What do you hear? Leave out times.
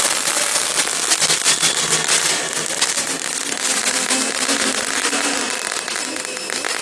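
Dense, continuous crackling of pyrotechnics, with sparks and small reports fizzing together into a steady hiss. The crackle is from crackle-effect fireworks carried on a model aircraft.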